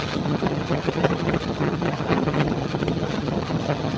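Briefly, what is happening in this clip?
Cyclone-force wind rushing and buffeting the microphone.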